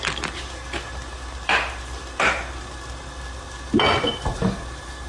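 Kitchenware being handled on a gas stovetop: a handful of separate sharp knocks and clacks of things being set down, the loudest about four seconds in.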